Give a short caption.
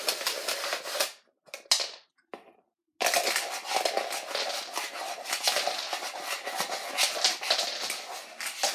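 Dice stacking with a plastic cup: the cup is swirled fast over a hard floor, its rim scraping while the dice rattle and click inside it in a continuous clatter.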